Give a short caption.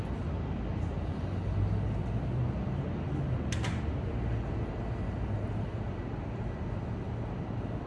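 City street traffic.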